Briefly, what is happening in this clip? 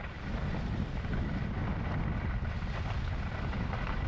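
Wind buffeting a skier's camera microphone while skiing downhill, with the skis hissing and scraping over packed snow in repeated surges as turns are carved.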